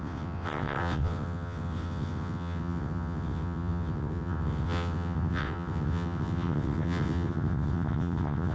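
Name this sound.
metal handling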